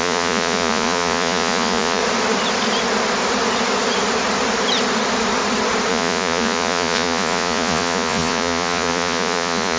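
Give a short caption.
A swarm of flying insects buzzing overhead: many wingbeats blending into one steady drone.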